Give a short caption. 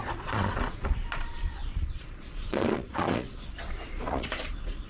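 Irregular knocks and clatter of a circuit board being pulled from a sheet-metal chassis and bumped down against it.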